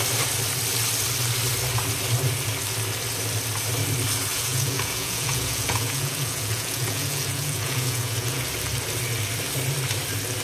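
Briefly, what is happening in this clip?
Chopped onions, tomatoes and green chillies sizzling steadily in hot oil in a pan as the tomatoes cook down. A steel spoon stirring them gives an occasional scrape or tap.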